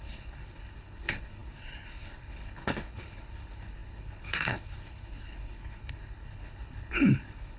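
A few sharp clicks and knocks as a metal brake piston with its rubber dust boot is handled and pressed into the bore of a Mazda Bongo twin-piston brake caliper, the loudest about four and a half seconds in. A short, lower sound follows near the end.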